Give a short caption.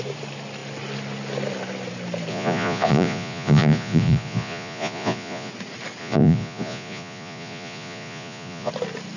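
Tuak (palm wine) being poured from a plastic jerrycan and a plastic jug into plastic containers and a bottle, with a low steady sound of the liquid running.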